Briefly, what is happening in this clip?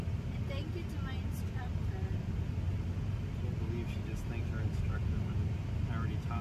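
Steady road and engine noise inside a moving car's cabin.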